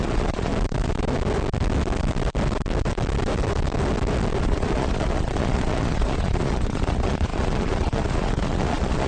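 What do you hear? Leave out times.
Harsh noise wall: a dense, unchanging wall of distorted static at full loudness, with a heavier layer in the lower middle of the range and no rhythm or pauses.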